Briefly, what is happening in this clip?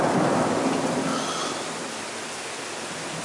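Thunderstorm with rain hissing steadily.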